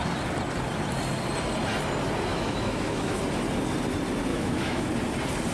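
Hino tractor unit hauling a container semi-trailer driving past on the road: a steady rumble of engine and tyres.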